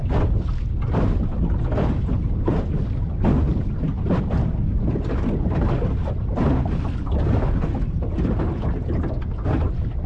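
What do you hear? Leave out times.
Jon boat under way on open water: a steady low rumble with wind buffeting the microphone in short, irregular gusts.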